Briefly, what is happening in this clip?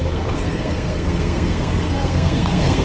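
Busy street ambience.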